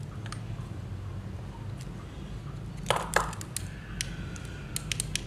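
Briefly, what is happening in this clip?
Parts and tools handled on a hard floor while getting ready to solder a replacement 18650 battery cell.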